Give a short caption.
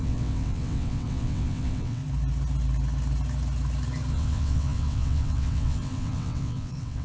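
Small-block Chevy 350 V8 in a 1936 Chevrolet coupe hot rod, idling steadily through short side exhaust pipes with a low rumble. The level shifts slightly a few times.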